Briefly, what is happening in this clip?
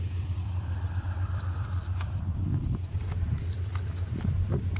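Steady low rumble of an approaching diesel freight train's locomotives.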